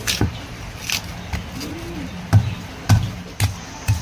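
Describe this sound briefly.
Stone pestle pounding and grinding chilies, shallots and garlic in a stone mortar.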